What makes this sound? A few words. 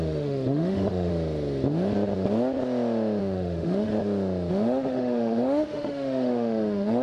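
car engine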